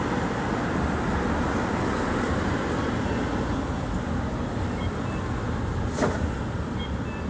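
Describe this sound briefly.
Steady city street traffic noise.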